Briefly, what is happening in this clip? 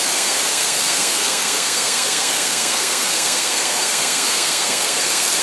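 Broad stepped waterfall in heavy flow, swollen by recent heavy rain, making a steady, even rush of falling water with no let-up.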